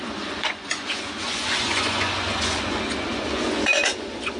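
Aluminium cooking pot's lid clinking: a couple of light knocks under a second in, then a sharper metallic clank with a brief ring near the end as the lid is lifted.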